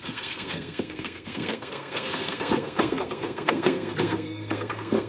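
Styrofoam packing blocks being worked off a mini fridge, scraping and squeaking against each other and the cabinet in a dense run of rough rubbing strokes.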